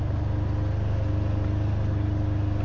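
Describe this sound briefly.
Polaris side-by-side utility vehicle's engine running while driving, heard from inside the cab as a low pulsing drone.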